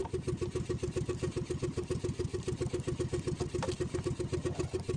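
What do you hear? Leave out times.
Small outrigger fishing boat's engine idling with a steady, fast putter.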